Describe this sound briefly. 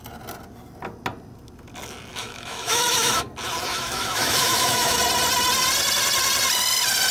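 Cordless drill-driver whining as it drives a screw through a run capacitor's mounting strap into the AC condenser's sheet-metal back plate.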